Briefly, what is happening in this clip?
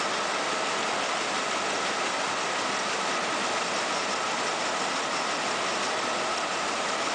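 YITAI velvet tape needle loom running at speed: a steady, unbroken mechanical noise with a constant high tone through it.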